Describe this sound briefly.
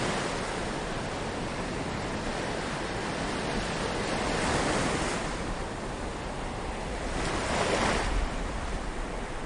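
Atlantic Ocean waves washing and lapping at the shore.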